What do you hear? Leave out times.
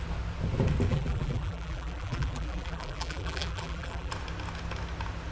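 Small plastic clicks and creaks from handling a flexible-leg gorilla tripod and its phone clamp.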